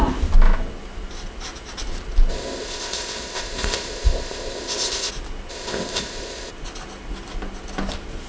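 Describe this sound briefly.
Stampin' Blends alcohol marker colouring a stamped image on cardstock: faint scratching of the marker tip on the paper.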